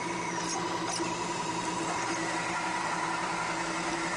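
Milling machine running steadily with a drill bit cutting into a metal block, with a couple of light ticks about a second in.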